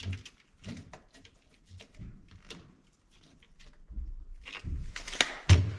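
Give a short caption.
Hands-on carpentry on wooden framing: irregular knocks, scrapes and rubbing of lumber and hardware.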